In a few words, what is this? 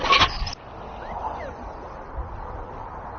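metal detector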